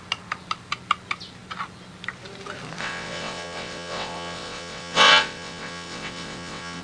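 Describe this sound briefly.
A metal spoon clinking against a bowl in quick runs of light clicks while liquid is stirred and scooped. A rustling noise.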